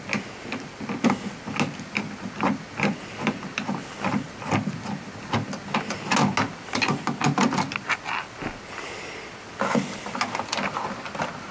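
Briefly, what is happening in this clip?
Irregular clicks, taps and scrapes of a screwdriver loosening the screws of a D-sub cable connector, and of the connector being worked free, inside a 1998 Apple G3's chassis.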